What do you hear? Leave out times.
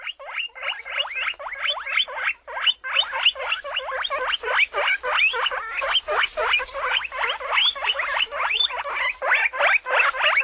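Guinea pig squeaking.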